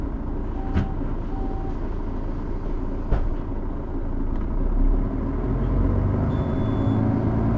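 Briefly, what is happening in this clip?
Mercedes-Benz Citaro city bus's diesel engine idling steadily.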